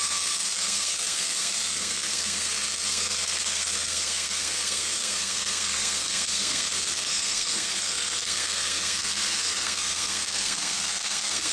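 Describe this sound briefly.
Freshly washed ponnaganti (dwarf copperleaf) greens sizzling steadily in hot oil in a wok as they are stirred with a steel spatula, with a few sharp taps and scrapes of the spatula against the pan.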